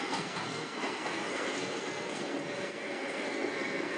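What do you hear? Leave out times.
R143 subway train pulling into an underground station and slowing to a stop.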